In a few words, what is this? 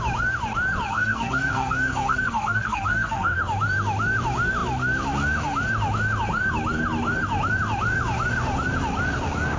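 siren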